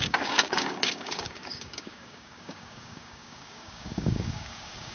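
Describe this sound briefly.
Plastic ride-on toy car clattering and rattling in quick irregular clicks as it is pushed from grass onto a concrete path, its plastic wheels rolling.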